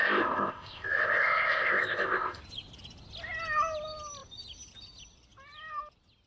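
A horse whinnying twice, two long, loud, wavering calls, followed by a cat meowing twice, shorter and quieter.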